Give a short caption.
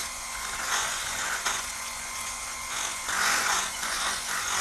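Electric hand mixer running steadily, its beaters whipping sugar, Milo powder and hot water into a thick dalgona foam. Under the motor's steady whir, the churning of the beaters swells and fades as they move around the bowl.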